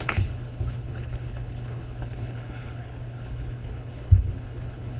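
A few small, sharp clicks of pliers and a metal diamond-painting pen tip being handled in the first second, then a single dull thump about four seconds in, over a faint steady hum.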